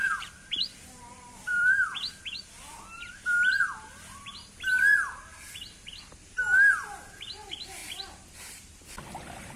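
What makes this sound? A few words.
rain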